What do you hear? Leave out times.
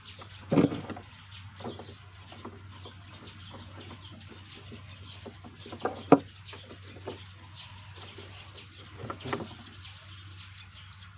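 Small plastic trigger parts being handled and set down on a wooden table.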